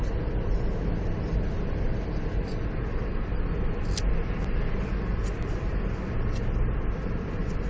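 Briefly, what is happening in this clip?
Steady low rumble of a car heard from inside the cabin, with a few light clicks and rustles from paper and plastic cards being handled close to the microphone.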